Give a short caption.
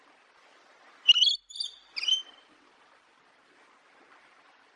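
Rainbow lorikeet calling.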